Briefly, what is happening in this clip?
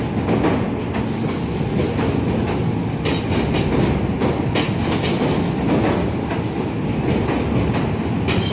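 R46 New York City subway cars passing steadily on elevated track, a continuous heavy rumble of wheels and trucks with repeated clicks as the wheels cross rail joints.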